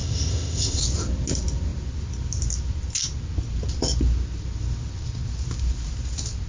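Fingernails scratching and picking at a dry, flaky scalp between locs, lifting dandruff: short, irregular scratchy strokes and crackles, with a few sharper clicks, over a low steady hum.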